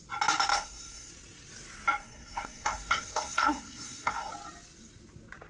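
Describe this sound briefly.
Spatula scraping and tapping in a non-stick frying pan as butter melts.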